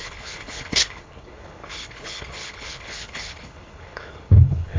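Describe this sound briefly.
Trigger spray bottle spritzed rapidly, two runs of short hissing sprays.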